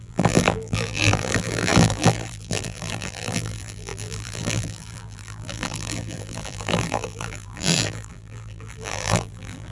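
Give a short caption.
Scattered light clicks, taps and crinkly handling noises as a small paintbrush works powder into a silicone resin mold.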